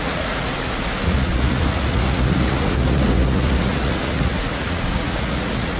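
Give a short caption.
Heavy rain falling steadily.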